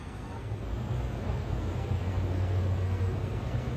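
Indoor water park ambience: a steady rush of splashing water with a murmur of crowd noise across the hall. A low rumble comes in about a second in.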